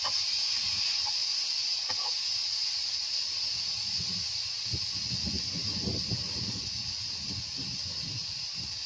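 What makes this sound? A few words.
frying pan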